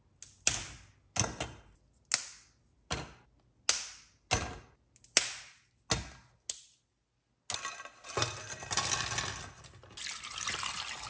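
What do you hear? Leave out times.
Dried wide sweet-potato glass noodles and dried tofu-skin sticks (fuzhu) being snapped by hand, a long run of sharp irregular cracks with pieces clattering into a pot.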